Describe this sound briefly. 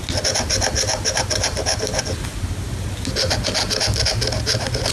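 Edge of a metal military challenge coin scraping the latex coating off a scratch-off lottery ticket.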